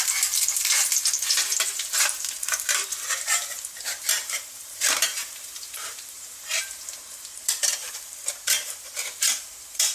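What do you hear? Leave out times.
Oil sizzling and crackling under a jowar thalipeeth shallow-frying in an aluminium pan, while a metal spatula scrapes and taps against the pan, loosening the thalipeeth's edges.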